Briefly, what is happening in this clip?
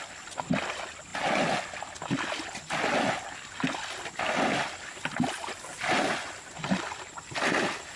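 Muddy ditch water being bailed with a bucket.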